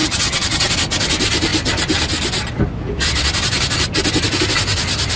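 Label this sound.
spray can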